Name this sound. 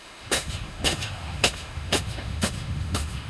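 garden hoe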